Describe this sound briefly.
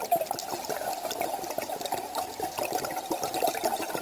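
Underwater breathing sounds of a scuba diver.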